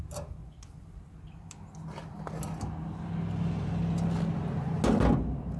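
Light metallic clicks of hand tools being handled over a steady low motor hum that grows louder midway, then one loud knock about five seconds in.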